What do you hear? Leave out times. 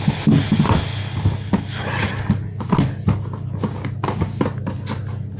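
DVD cases being taken out of a box set and set down on a carpet: scattered clicks and light knocks with rustling from handling.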